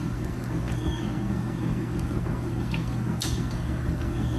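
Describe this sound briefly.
Close-miked eating: scattered wet smacks and clicks of a person chewing and sucking on seafood boil held in the hand, over a steady low hum.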